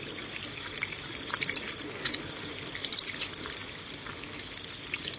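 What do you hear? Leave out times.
Eggs frying in a small pan on a portable gas-canister stove.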